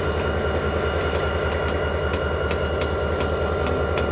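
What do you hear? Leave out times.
Canadian Pacific diesel freight locomotives idling at a standstill: a steady low throb under a constant whine.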